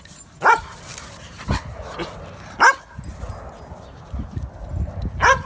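A dog barking: three short single barks, roughly two to two and a half seconds apart.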